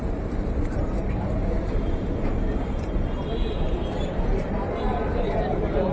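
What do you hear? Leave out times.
Busy street and market pavement ambience: passersby talking over a steady traffic rumble.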